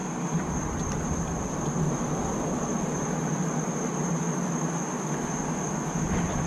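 Steady high-pitched chorus of crickets over a low, steady hum, with a couple of faint clicks about a second in and near the end.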